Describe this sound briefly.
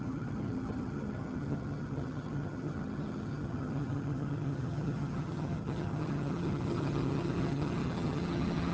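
Airboat's 572 cubic inch big block Chevy V8 and counter-rotating propeller running at speed, the pitch dipping and climbing again.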